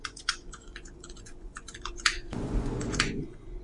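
Typing on a computer keyboard: an irregular run of quick key clicks, with a brief soft rush of noise about two and a half seconds in.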